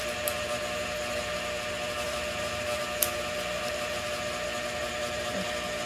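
Steady background hum made of several constant tones, with two faint clicks, about half a second in and near three and a half seconds in, as the plastic smartphone clip holder is handled.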